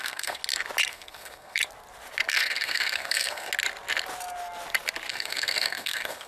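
A hand screwdriver driving screws through a metal Blum hinge mounting plate into the cabinet side: a run of uneven clicks and scraping, with one sharp click about one and a half seconds in.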